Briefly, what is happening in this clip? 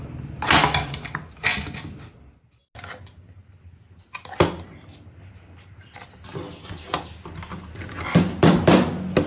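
Hand-work noises on a workbench: screws, tools and a plywood box with steel hinges being handled, giving an irregular run of clicks, clacks and knocks. A low steady hum sits under two long stretches.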